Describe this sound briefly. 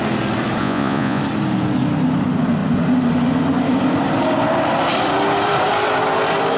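A pack of vintage modified race cars racing on a short oval at full throttle just after the green flag.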